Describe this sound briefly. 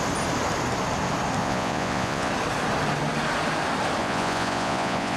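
Steady city street traffic noise: cars and taxis passing on the road beside the sidewalk, an even rush of engine and tyre sound.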